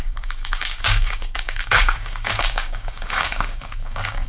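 Foil-lined trading card booster pack being torn open and its wrapper peeled back: a run of crinkling and tearing rustles, loudest about two seconds in.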